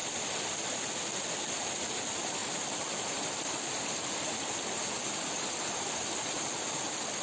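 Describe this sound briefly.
Shallow mountain stream running over rocks in small cascades: a steady, even splashing rush of water.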